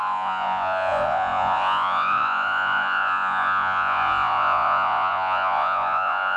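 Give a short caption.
Several police car sirens wailing at once, their rising and falling tones out of step with each other, with faint traffic noise beneath.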